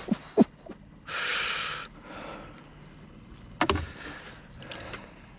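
Knocks and clicks of an angler handling gear in a small boat, with a short rushing burst about one and a half seconds in and a sharper knock about three and a half seconds in.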